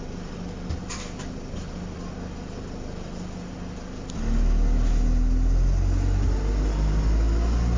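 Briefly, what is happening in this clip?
Single-deck Stagecoach bus, fleet number 34459, with its diesel engine idling.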